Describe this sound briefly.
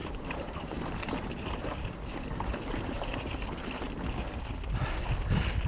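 Mountain bike rolling over a rough trail, with wind buffeting the camera microphone and scattered clicks and rattles.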